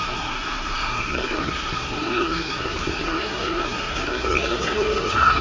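Yurikamome rubber-tyred guideway train running, heard from inside its front car: a steady rolling noise of tyres on the concrete track with a whine rising slowly in pitch. A brief louder sound stands out about five seconds in.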